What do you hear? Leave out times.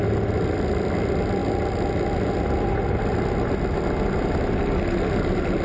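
Touring motorcycle's engine running steadily while riding, heard from on the bike itself, mixed with wind and road noise and the motorcycles following close behind.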